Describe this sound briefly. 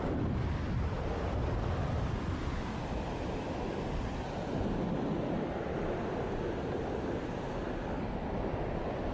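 Ocean surf breaking on a beach, with wind buffeting the microphone: a steady, even noise throughout.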